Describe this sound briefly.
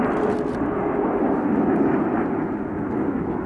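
Kawasaki T-4 jet of the Blue Impulse team flying past with loud, continuous jet noise. Through it runs a whine that slides steadily down in pitch as the jet goes by.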